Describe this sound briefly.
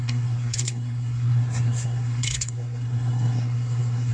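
Torque wrench tightening the rocker arm bolts on a 5.7 Hemi: scattered sharp clicks and short bursts of ratcheting as it moves from bolt to bolt, over a steady low hum.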